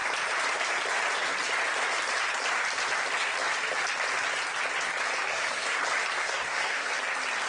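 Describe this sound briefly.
Theatre audience applauding, the clapping of many hands starting suddenly and holding steady.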